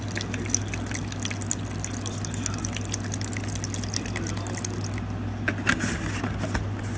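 91% alcohol being poured from a bottle into a small container: a trickle of many fine ticks that stops about four and a half seconds in.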